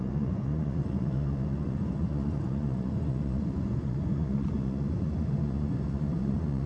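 An airliner's engines and rushing air in flight: a loud, steady rumble with a low hum and no change in pitch or level.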